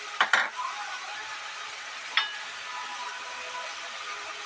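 Steady sizzle of soaked field beans with tomato and onion masala frying in an open pressure-cooker pan, with a couple of sharp knocks about half a second in and another one a couple of seconds later.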